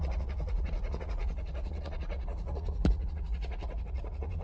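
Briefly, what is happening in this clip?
Scratch-off lottery ticket being scratched, with rapid back-and-forth scraping strokes on the coated card.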